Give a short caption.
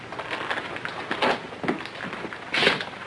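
Several men's boots walking across wooden floorboards.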